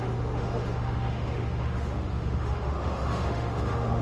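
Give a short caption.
Indistinct chatter of onlookers.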